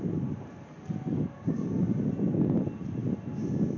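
Loud, low rumble on a handheld camera's microphone, rising and falling in gusts with a brief dip about a second in, as the camera is carried along.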